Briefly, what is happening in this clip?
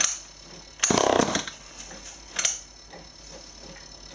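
Small two-stroke engine being pull-started again and again on hydrogen (HHO) gas: short bursts of cranking and sputtering, including a quick run of about a dozen in a row, none catching into steady running. The builder puts the failure down to the engine drawing too much hydrogen.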